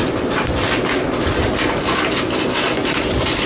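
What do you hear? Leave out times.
Scattered light taps and scuffles of a kitten's paws moving and pouncing on a hard floor, over a steady low hum.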